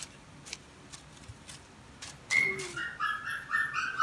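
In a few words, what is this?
dog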